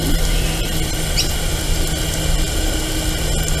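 A steady patter of fine water spray falling onto dry garden soil, like light rain, with a few faint short high squeaks over it.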